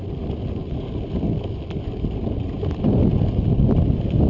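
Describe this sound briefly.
Mountain bike riding a dirt trail: wind rushing over the action camera's microphone along with tyre and frame rattle on the rough ground.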